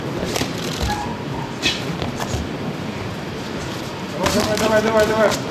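Boxing-arena ambience: a steady hall murmur with a few sharp thuds in the first half. Near the end a voice calls out with one held note for about a second.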